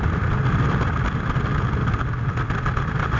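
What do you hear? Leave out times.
Freefall wind rushing past a jumper-worn camera: a loud, steady rush of air buffeting the microphone throughout.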